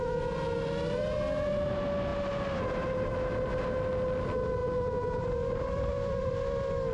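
Steady whine of a 7-inch FPV quadcopter's motors and three-blade props (iFlight Chimera7 Pro, XING2 2809 motors) in fast forward flight, with a rough rumble underneath. The pitch lifts slightly after about a second and sags a little near the end as the throttle changes.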